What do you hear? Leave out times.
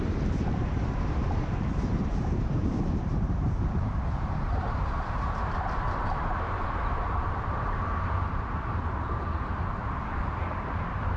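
Car driving along a city road: steady road and tyre noise with a low rumble.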